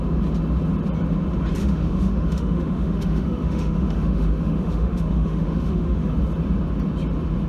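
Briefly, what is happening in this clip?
Cabin noise of an Airbus A319 taxiing, heard from inside at a window seat by the wing: the steady drone of its CFM56 engines at taxi power with a thin steady whine above it, and a few faint clicks.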